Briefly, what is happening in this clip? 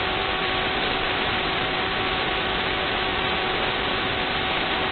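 Steady static hiss with a faint, even buzz underneath, unchanging throughout: the noise of an analog FPV video link's audio channel, with no motor or wind heard.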